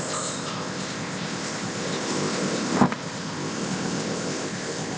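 Tunnel car wash equipment running, heard from inside a car's cabin: a steady rushing noise that slowly builds, with one sharp knock about three seconds in.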